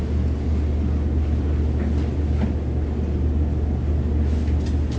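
A steady low rumbling drone with a few faint clicks over it.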